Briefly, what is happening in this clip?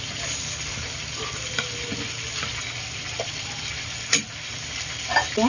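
Pieces of marinated snakehead fish frying in hot oil and caramel in a pan.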